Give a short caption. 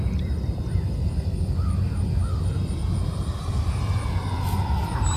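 Electric motor and propeller of an E-flite Stearman PT-17 radio-controlled biplane running as it flies past low.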